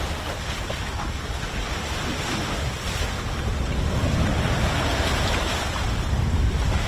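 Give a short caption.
Wind buffeting the microphone over the steady rush of breaking waves and water around a sailing catamaran under way at sea.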